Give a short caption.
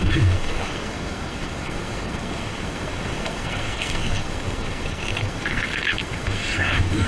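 Kayak paddling.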